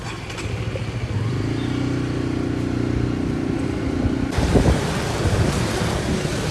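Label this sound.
motorcycle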